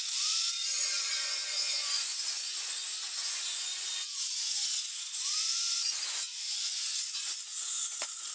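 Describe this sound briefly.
Angle grinder with a cutting disc cutting through a thin stainless steel container with a loud, high-pitched hiss of disc on metal.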